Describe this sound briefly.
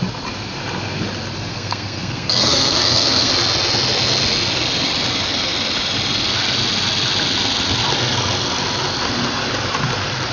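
Model steam train running on the layout: a steady motor hum with the wheels rolling on the rails.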